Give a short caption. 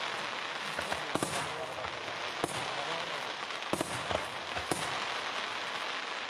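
Daytime fireworks barrage.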